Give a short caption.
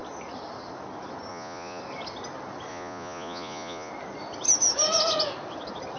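Garden birds calling around a seed feeder.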